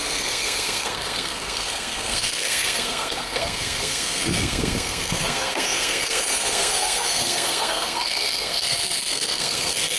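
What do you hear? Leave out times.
Electric 1/10-scale RC touring cars running laps: a high-pitched whine from the motors and drivetrains that swells and fades as the cars pass, several times.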